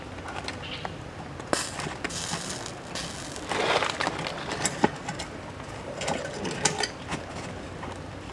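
Glowing wood embers crackling and popping in irregular sharp ticks, with a few brief hissing sizzles as fat drips from the grilling chicken thigh onto the coals.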